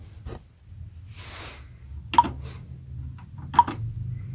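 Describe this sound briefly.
Plastic clicks and knocks from handling the scanner lid of an Epson all-in-one inkjet printer, in irregular clusters.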